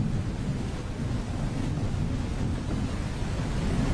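Steady, churning low rumble under an even hiss, with no distinct events.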